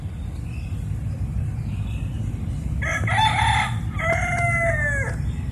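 A rooster crowing once, about three seconds in: a two-part call lasting about two seconds, the second part falling in pitch.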